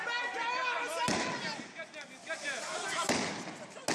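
Two sharp bangs about two seconds apart, the second the louder: crowd-control weapons fired by riot police, amid tear gas. Men's voices call out between them.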